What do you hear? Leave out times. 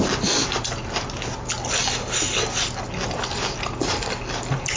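Close-miked chewing and biting of food.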